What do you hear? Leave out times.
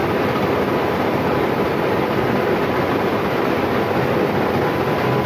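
Old belt-driven rice mill machinery running: a loud, steady mechanical din with a faint steady whine on top.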